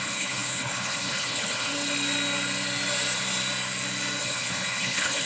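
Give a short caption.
X-Cell Whiplash RC helicopter running on the ground at steady rotor speed: a high mechanical whine over the rotor's hum as it creeps about on its skids.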